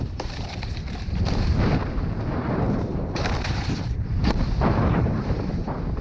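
Wind buffeting an action camera's microphone as a low rumble, over the scrape of a snowboard's base and edges on groomed snow. A louder scraping surge about three seconds in comes as the board slides onto a flat terrain-park box.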